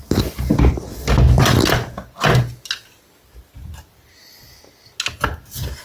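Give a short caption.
Irregular knocks, clunks and scrapes of plastic and metal parts as a Partner 410 chainsaw is taken apart by hand to reach its carburettor.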